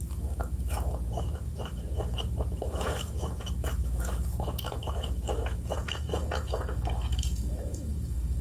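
Biting and chewing crispy fried chicken, a dense run of short crunches that thins out near the end, over a steady low hum.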